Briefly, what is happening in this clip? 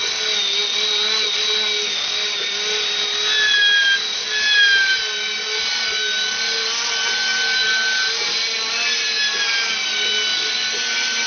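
Electric rotary disc sander (a large angle-grinder-type machine with a hook-and-loop sanding pad) running steadily while sanding the flat face of a hardwood stair tread. A steady high motor whine sits over the scratch of the abrasive on the wood.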